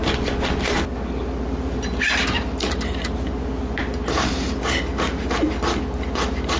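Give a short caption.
Chef's knife chopping soft vegetables and herbs on a plastic cutting board: rapid runs of sharp taps as the blade strikes the board, with brief pauses between runs. A faint steady hum lies underneath.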